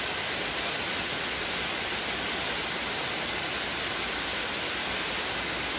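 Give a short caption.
Steady, unchanging rush of a small waterfall plunging into a pool.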